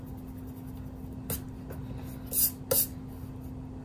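Short scratchy strokes of a rubber eraser and pencil on drawing paper: one light stroke about one and a half seconds in, then two louder ones close together about three seconds in, over a steady low hum.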